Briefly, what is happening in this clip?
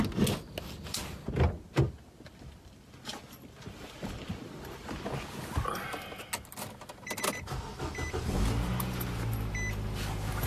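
Several sharp clunks and knocks of someone getting into a car.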